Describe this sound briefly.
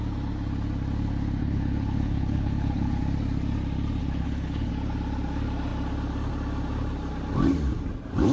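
2020 Kawasaki Z900's 948 cc inline-four idling steadily through an SP Engineering aftermarket exhaust.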